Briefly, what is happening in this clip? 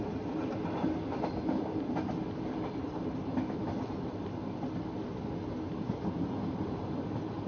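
Passenger train coaches running along the track at speed, heard from an open window: a steady rumble of wheels on rail.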